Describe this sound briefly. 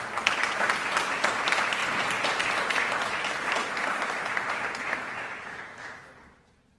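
Audience applauding.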